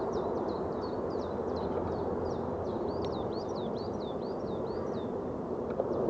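A small bird calling in a rapid, continuous series of short, high, down-slurred chirps, several a second, over a steady low rushing noise.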